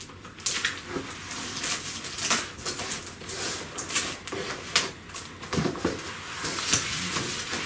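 Plastic packaging crinkling and rustling in short, irregular crackles as a laptop is unwrapped by hand.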